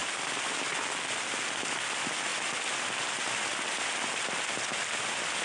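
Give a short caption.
Heavy rain falling steadily on bamboo and banana leaves and the leaf-littered ground, with many separate drops hitting close by.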